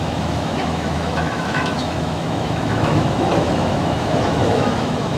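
Steady low hum and rumble of the Disney Skyliner gondola lift running, its cabins passing along the cable, with faint indistinct voices in the background.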